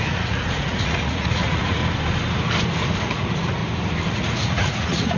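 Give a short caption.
A six-wheeled lorry's engine running low and steady, heard from inside the cab as it crawls over a rough dirt track, with faint rattles and clicks from the cab.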